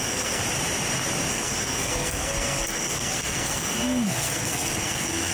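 Steady high-pitched insect drone, like crickets, over outdoor air noise, with a brief low hum from a person's voice about three and a half seconds in.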